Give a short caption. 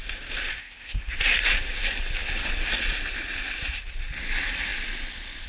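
Edges sliding and scraping over snow as the camera-wearer rides downhill, a hiss that swells and fades with each turn, with wind rumbling on the microphone.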